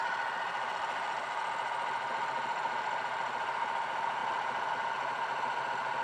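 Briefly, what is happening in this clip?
Small electric motor of a Rollie Pollie 3D-printed magnetic black-sand separator running at a steady speed, spinning its magnet under a plastic gold pan: a constant whining hum.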